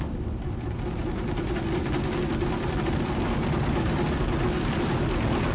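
Continuous deep rumble of a volcanic ash eruption, loud and steady, with a low held hum running through it.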